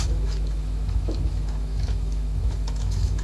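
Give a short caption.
Light, scattered clicks and taps from handling a phone's frame and screen flex cable.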